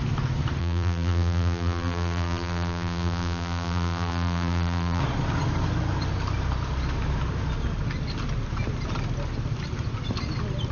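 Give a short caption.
Kalesa horse's hooves clip-clopping steadily on the street as the horse-drawn carriage rolls along, over a steady low rumble.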